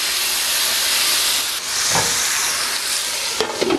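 Strip steak sizzling on the oiled hot surface of an electric grill pan. The sizzle starts at once as the meat goes down and holds steady. Near the end a few clinks come as the glass lid is set on.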